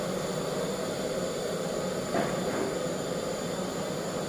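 Steady hiss from a large pot of beef and water heating on a stove, not yet at the boil.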